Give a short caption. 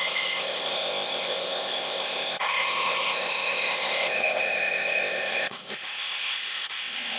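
Band saw cutting through a pine board, a steady loud running noise.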